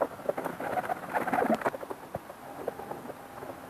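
Racing pigeons in an aviary, faint: scattered small clicks and taps, with a short soft cooing about one and a half seconds in.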